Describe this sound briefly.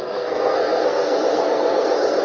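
1/14 RC wheeled hydraulic excavator driving in reverse.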